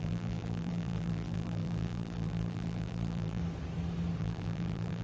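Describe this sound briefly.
The 6.0-litre Vortec V8 gas engine of a Chevrolet G3500 Express ambulance idling: a steady hum over a low rumble.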